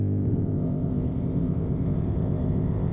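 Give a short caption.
Sport motorcycle engine pulling under steady throttle, its pitch slowly rising as the bike gathers speed, with wind rushing over the microphone.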